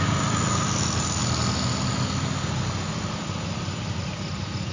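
Traffic engines climbing a steep hill: motorcycles and a small van pulling up the grade under load, a steady engine hum that slowly fades.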